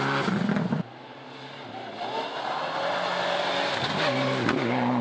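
Subaru Impreza WRX STI rally car passing close at speed on a gravel stage, its engine pitch dropping as it goes by. About a second in the sound cuts to a Mitsubishi Lancer Evolution rally car approaching, its engine building, then falling and rising again through gear changes near the end.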